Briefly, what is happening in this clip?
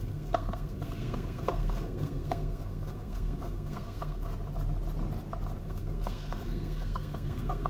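Hand screwdriver turning a small screw into the metal back plate of a ZKTeco ML100 smart lock's outdoor unit: faint scraping with scattered small clicks.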